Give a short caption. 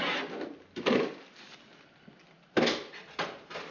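Irregular knocks, clunks and scraping of things being handled and moved about, some sharp, some longer and rustling.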